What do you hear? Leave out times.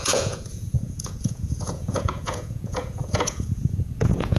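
Plastic external hard-drive enclosure being handled and turned over: scattered clicks, taps and knocks of the plastic case against the table and under the hand.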